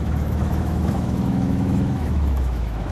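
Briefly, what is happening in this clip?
Old 4x4 utility vehicle's engine running under way on a dirt track, heard from inside the cab as a steady low rumble.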